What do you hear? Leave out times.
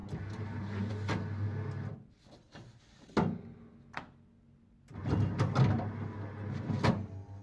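Booklet maker (RM BM 35 SF staple-folder) working a set of sheets in automatic mode: its motors hum while it gives repeated clunks and clicks.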